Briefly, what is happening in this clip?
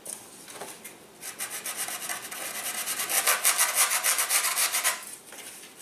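Sanding block rubbed fast back and forth over a carved wooden glider wing, shaping the wingtips. It comes in long spells of quick even strokes with short quieter pauses between.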